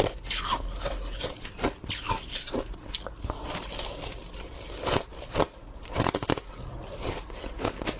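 Close-miked crunching and biting of shaved ice, a rapid irregular run of sharp crunches. Near the end a metal spoon scrapes through the ice in the bowl.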